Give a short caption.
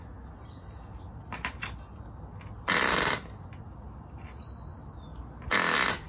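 Cox .049 two-stroke glow engine being hand-flipped for starting.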